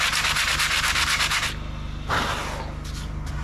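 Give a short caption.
A run of sharp knocks.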